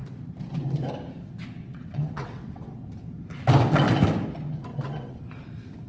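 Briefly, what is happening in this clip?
Loaded barbell with round weight plates being lifted and lowered: a few light knocks.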